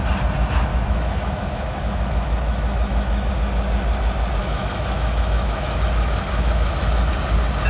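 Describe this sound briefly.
EMD GP38-3 diesel locomotives idling.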